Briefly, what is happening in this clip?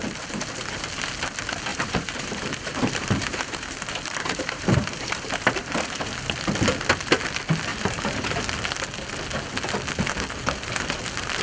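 Large hail, golf-ball to tennis-ball size, falling hard: a dense, steady clatter of stones striking asphalt and vehicles, mixed with the hiss of heavy rain.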